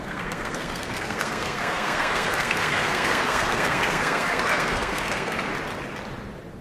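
Concert-hall audience applauding; the clapping swells to a peak about halfway through, then dies away near the end.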